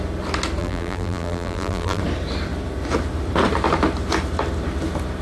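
Scattered light plastic clicks and knocks as a battery charger and its parts are fitted into the moulded compartments of a hard plastic drill case, over a steady low hum.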